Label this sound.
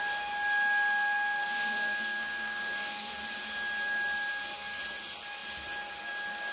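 vacuum cleaner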